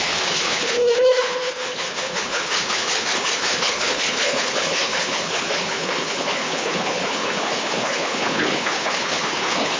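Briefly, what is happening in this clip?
Carriages of a Puffing Billy narrow-gauge steam train rolling past at close range: a steady hiss of wheels on rail with rhythmic clicking over the rail joints.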